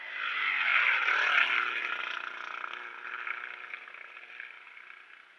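Race-prepared Volkswagen Fusca (Beetle) with an air-cooled flat-four engine passing at speed. The engine note swells, drops in pitch as the car goes by about a second in, then fades away.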